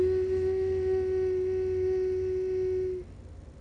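A young woman humming one long closed-mouth 'nnn' on a steady pitch for about three seconds, stopping well before she speaks again.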